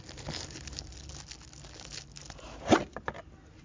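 Gold gift-wrap paper being torn and crumpled as a present is unwrapped: a crackling rustle of many small tears, with one louder crack just before three seconds in.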